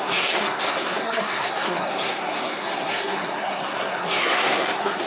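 A small bird singing a fast run of high, thin notes through the middle, over steady outdoor hiss, with two brief rushes of noise, one about half a second in and one about four and a half seconds in.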